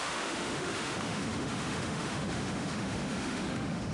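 F/A-18 jet engines running at full power during a catapult launch from the flight deck: a loud, steady roar.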